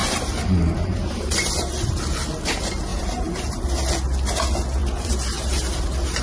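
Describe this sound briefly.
A stainless steel cocktail shaker cup and its packaging being handled, with scattered light metal clinks and knocks.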